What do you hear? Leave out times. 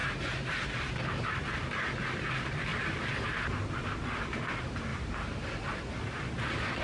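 A self-tan applicator mitt rubbing over bare skin to spread tanning mousse.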